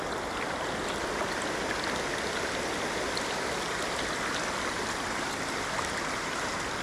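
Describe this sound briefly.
The River Don rushing steadily over a weir, a constant roar of falling water with no change in level.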